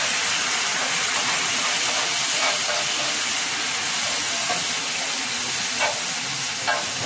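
Tomato and spice masala with added water hissing and sizzling steadily on a hot tawa griddle as the water boils off in steam, with a few short clicks near the end.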